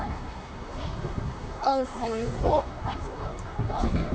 Efford Walk Two: Reading from the memorial - Reading from the memorial